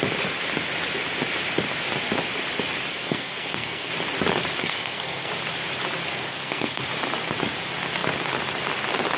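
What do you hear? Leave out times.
Steady rain falling on a paved village road and the plants beside it, a constant hiss broken by many sharp, close drop hits at irregular moments.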